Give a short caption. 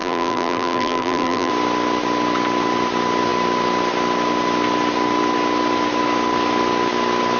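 Steady hiss with a constant high whine and a low hum, unchanging throughout: the background noise of an old videotape recording, with no other sound on top.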